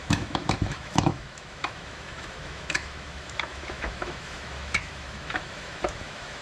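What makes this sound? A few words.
tool handling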